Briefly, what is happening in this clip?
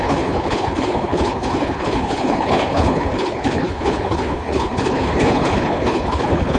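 Coaches of an Indian Railways express passenger train rushing past at high speed: a loud rushing noise with a rapid, regular clatter of wheels over rail joints.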